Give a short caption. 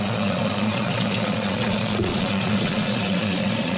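Kitchen tap water running steadily onto pinto beans in a plastic colander in a stainless-steel sink, with the beans being stirred by hand. A few short knocks.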